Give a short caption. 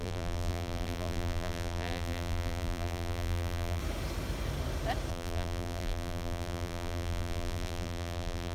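Indistinct chatter of a small crowd of people, over a continuous low rumble.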